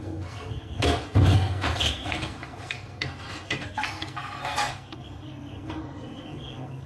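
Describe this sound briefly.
Kitchen knife cutting a sponge cake, its metal blade scraping and knocking against the ceramic plate beneath in a string of short scrapes and clicks.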